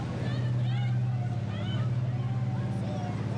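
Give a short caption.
Deep, steady engine drone of a restored WWII tank running close by, swelling and easing slightly, under the chatter of a crowd.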